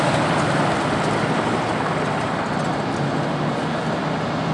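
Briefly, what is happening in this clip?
Firefighting aircraft flying overhead.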